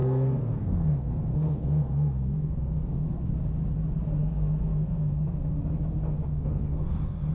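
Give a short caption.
Toyota GT86 engine heard from inside the cabin while the car is driven.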